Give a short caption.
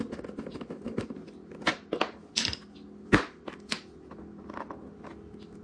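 Hand tools and plastic body panels on a Razor Dirt Quad being handled: scattered clicks, knocks and scrapes of tool on bolts and plastic as a footrest panel is unfastened, with a few sharper knocks standing out.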